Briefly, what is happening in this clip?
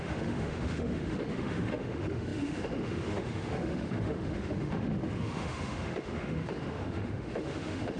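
Loaded grain hopper wagons rolling past on the rails: a steady rumble with the repeated clicking of wheels over rail joints.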